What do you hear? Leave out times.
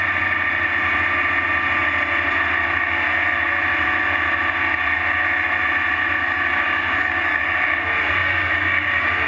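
Heavy diesel earthmoving equipment, a crawler tractor towing a scraper, running steadily under load as the scraper bowl loads dirt: a constant deep engine drone with a steady high whine above it.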